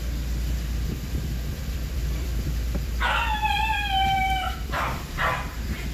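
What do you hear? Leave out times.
A car engine runs with a steady low rumble.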